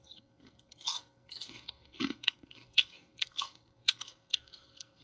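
Mouth chewing a Lay's Cheesy Garlic Bread potato chip: irregular crisp crunches that come in quick clusters.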